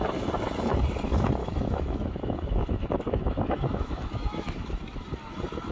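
Kubota M6040SU tractor's diesel engine running under load as its rear rotavator churns through waterlogged mud, with steady sloshing and splattering of mud and water.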